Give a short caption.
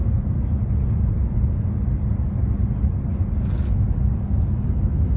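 Outdoor ambience.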